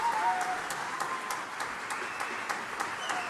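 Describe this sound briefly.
Concert audience applauding steadily.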